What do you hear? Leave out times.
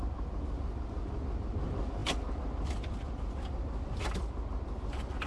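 Steady low rumble and rush of the sailboat under way at sea, with a few sharp knocks and clicks as a freshly caught Sierra mackerel is handled on the teak cockpit grating.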